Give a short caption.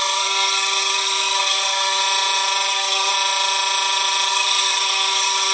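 Scroll saw running and cutting thin wood, a steady whine with a hiss above it that goes on without a break.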